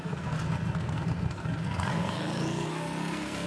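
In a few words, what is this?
car engine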